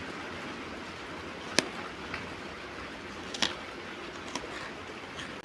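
Close-up eating sounds over a steady hiss: a few sharp crunchy bites and clicks of toasted bread being bitten and chewed, the loudest crack about one and a half seconds in and another bite about three and a half seconds in.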